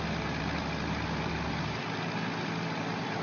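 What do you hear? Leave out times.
City street traffic noise: a steady wash of passing vehicles with an engine hum underneath.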